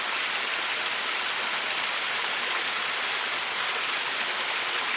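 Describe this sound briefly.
Small mountain stream running over a short cascade of rocks: steady, even splashing water.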